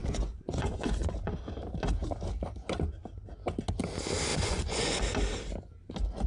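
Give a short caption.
Metal pry tool and screwdriver working a plastic push-in trim clip under a car seat: a run of small clicks, knocks and taps of metal on plastic.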